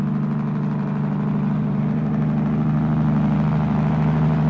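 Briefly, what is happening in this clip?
Heavy diesel trucks driving past one after another, among them a long-hood tractor pulling a dump trailer and a loaded, tarped dump truck, their engines droning steadily and loudly. The sound changes abruptly a few times as one truck's pass gives way to the next.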